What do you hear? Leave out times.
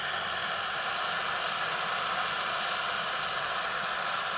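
Gas cutting torch flame hissing steadily against a steel shaft, preheating the metal before the cutting-oxygen lever is pressed.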